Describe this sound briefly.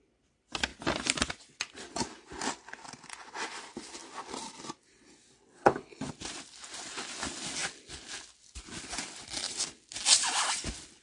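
Paper instruction leaflet rustling and crinkling in irregular bursts as it is handled and folded.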